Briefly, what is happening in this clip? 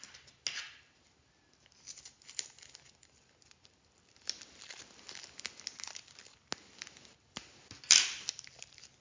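Thin plastic bag of fluffy slime crinkling and rustling in the hands as it is handled and squeezed out, in irregular bursts.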